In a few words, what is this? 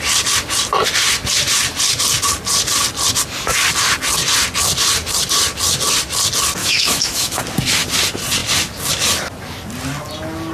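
grinding stone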